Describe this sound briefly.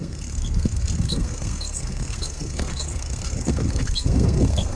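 Low, steady rumble of wind and sea around an open fishing boat.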